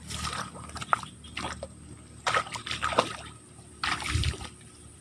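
Swishing through tall wet grass and sloshing in shallow swamp water as someone wades in, in a few short separate bursts.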